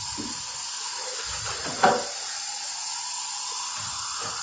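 Kitchen tap running steadily, an even hiss of water, with a short knock about two seconds in.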